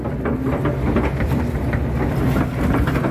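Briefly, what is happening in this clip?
Kato crawler excavator's diesel engine and hydraulics working steadily under load, heard from the operator's cab, as the bucket scoops and smooths wet mud along a pond bank. Its pitch shifts with the arm movements.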